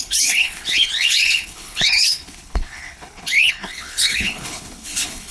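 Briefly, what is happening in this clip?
Cockatiels chirping repeatedly in short call notes, with a few sharp clicks in between.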